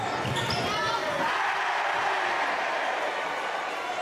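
Steady crowd noise filling a gymnasium during a basketball game, with a few short sneaker squeaks on the hardwood court about a second in.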